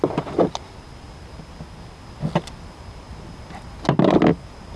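Handling of wire connectors and a crimping tool: a few light clicks near the start and again about two and a half seconds in, then a louder clatter of the crimper being picked up against the hull about four seconds in.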